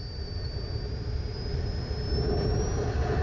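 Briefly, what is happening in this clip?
Onboard audio from a sounding rocket's nose-mounted camera. Sharp clicks start sparse.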